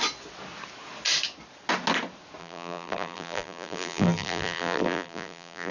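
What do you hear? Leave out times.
A 45 mm rotary cutter blade rolling through fabric against the edge of an acrylic ruler on a cutting mat.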